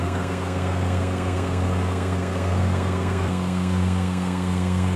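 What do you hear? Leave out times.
Engine of a wooden passenger boat running steadily under way, a constant low drone with a steady pitch.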